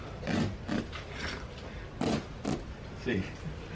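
Old fabric pillow being handled and pulled apart by hand: a handful of short cloth rustles and scuffs.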